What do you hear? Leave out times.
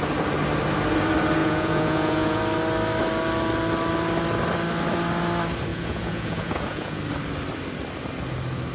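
Porsche 996 911's flat-six engine heard from inside the car at track speed.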